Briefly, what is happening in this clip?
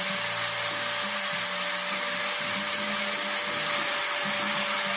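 Corded electric drill running at speed, boring a small hole through a PVC pipe with a steady whine.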